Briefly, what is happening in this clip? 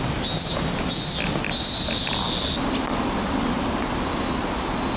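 Eurasian nuthatch singing.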